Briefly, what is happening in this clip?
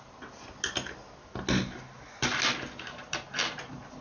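K'nex plastic rods and connectors being snapped together and set down on a wooden tabletop: irregular sharp clicks and taps, a few of them much louder than the rest.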